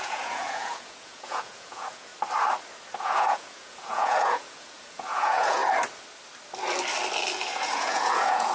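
Pencil scratching across paper in a series of drawing strokes, some short and some over a second long, with a long stroke near the end.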